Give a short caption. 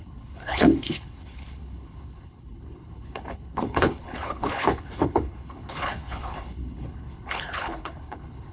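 Slide hammer of a glue-pull dent repair kit being yanked against a glued tab on a car body panel: sharp metallic clacks, a few scattered ones.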